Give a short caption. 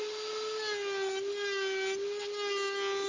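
Table-mounted wood router running at full speed as a wooden piece held in a jig is pushed past the bit, its steady whine dipping slightly as it cuts into the wood.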